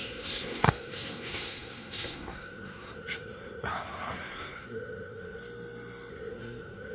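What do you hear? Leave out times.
Steady electrical hum holding two pitches, one low and one higher.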